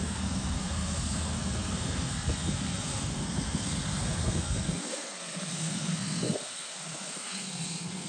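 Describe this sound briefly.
Airliner engines running at high power as an aircraft passes close by: a loud, steady rush.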